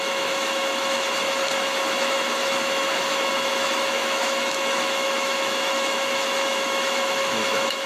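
Brother 7820 printer's drive motor and gear train running through a copy job, a steady whine with a few light clicks and a sharp click near the end.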